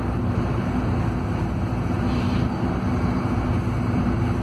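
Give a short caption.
Scania DC13 six-cylinder diesel of a double-decker coach droning steadily, heard inside the upper-deck cabin.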